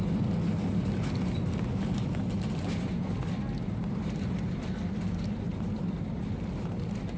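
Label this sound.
airliner cabin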